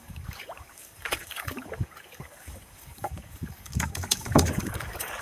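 Canoe being paddled across choppy water: irregular splashes of paddle strokes and small waves slapping against the hull, over an uneven rumble of wind on the microphone, loudest about three and a half to four and a half seconds in.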